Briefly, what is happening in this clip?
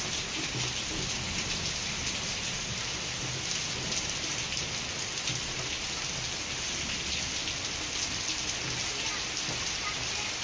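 Heavy rain pouring down in a steady hiss.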